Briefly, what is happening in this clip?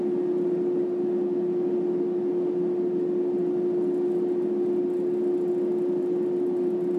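Steady drone of dairy manure-processing machinery: a solids separator running with a few steady pitches.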